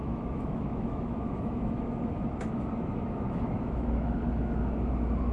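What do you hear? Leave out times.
Cabin noise inside an N700A Shinkansen car running at speed: a steady rumble of wheels on rail with a low hum.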